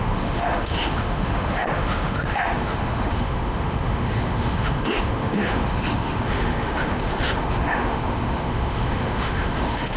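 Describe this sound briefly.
Boxer puppy giving a few short yips and whimpers.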